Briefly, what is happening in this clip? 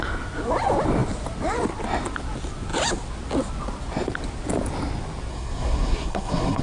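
Scattered handling clicks and knocks.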